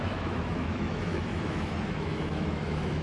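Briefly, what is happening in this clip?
Steady road-traffic noise: a continuous rumble and hiss of passing vehicles.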